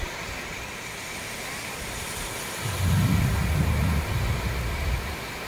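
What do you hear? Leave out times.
Small sea waves washing onto the shore in a steady rush, with wind gusting against the microphone several times in low rumbling bursts.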